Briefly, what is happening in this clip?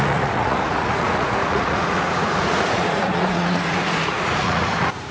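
Traffic on a snow-covered road: car engines running and tyres hissing through slush, a steady rushing noise with low engine hum.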